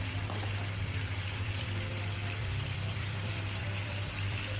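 Cubed meat with onion and garlic sizzling in oil in a frying pan, a steady hiss with a low hum underneath. There is a single light click about half a second in.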